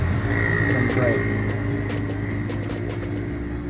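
Steady outdoor background hum, with a faint voice briefly about a second in.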